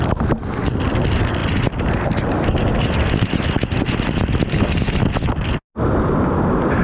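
Cave waterfall pouring down right beside the microphone: a loud, steady rush of falling water, with drops and spray spattering on the microphone as many sharp ticks. The sound cuts out for an instant near the end.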